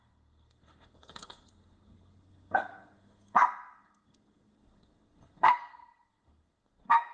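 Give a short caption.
Small Papillon-Chihuahua mix dog barking: about a dozen sharp, separate barks, some in quick pairs.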